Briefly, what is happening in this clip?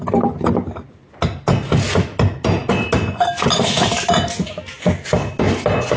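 Metal goat bell clinking and knocking as it is handled and its leather collar strap and buckle are worked. The knocks come in an irregular run.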